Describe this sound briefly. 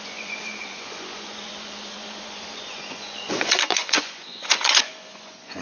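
Semi-automatic shotgun being unloaded.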